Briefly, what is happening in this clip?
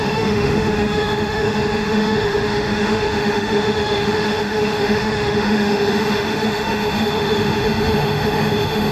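Iron ore train wagons rolling past on steel rails: a steady, loud rolling noise with a continuous whine of several held tones from the wheels on the track.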